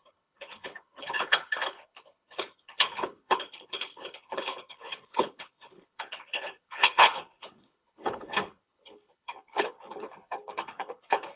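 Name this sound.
hand tools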